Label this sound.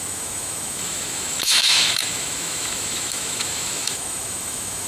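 pellet rifle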